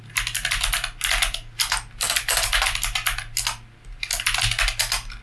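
Typing on a computer keyboard: quick runs of keystrokes, with a short pause about three and a half seconds in, over a faint low steady hum.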